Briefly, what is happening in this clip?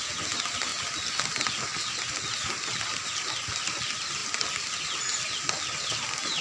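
Steady rain falling, a dense patter of countless drops.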